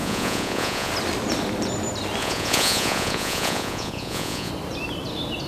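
Several birds singing and chirping, with the rain fly of a dome tent rustling as it is pulled over the tent, loudest about three seconds in.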